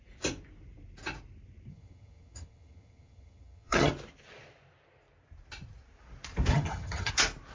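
A single loud, sharp shot at a deer about three and a half seconds in, with a short ringing tail; it is the shot that brings the deer down. A few faint clicks come before it, and rustling and knocks of movement inside the blind fill the last three seconds.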